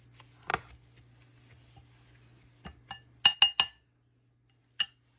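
Spatula stirring seasoned mushroom pieces in a china bowl and striking its side: a soft knock under a second in, a quick run of ringing clinks from about three seconds in, and one last clink about five seconds in.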